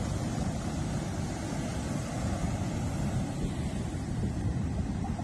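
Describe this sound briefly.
Sea surf washing onto the beach with wind buffeting the microphone: a steady rushing noise, heaviest in the low end.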